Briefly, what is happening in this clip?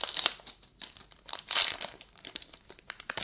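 Foil wrapper of a baseball card pack being torn open and crinkled as it is peeled back from the cards.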